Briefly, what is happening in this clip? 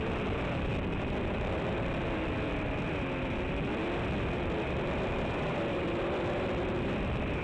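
Brushless motors of an LKTR 120 FPV racing quadcopter in flight, their whine rising and falling in pitch with the throttle over a heavy hiss, with a steady high tone behind.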